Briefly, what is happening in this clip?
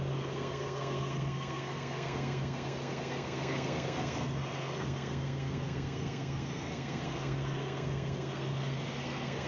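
Helicopter in flight heard from inside the cabin: a loud, steady drone of engine and rotors with a constant low hum.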